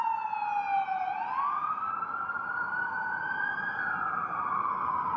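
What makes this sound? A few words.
police siren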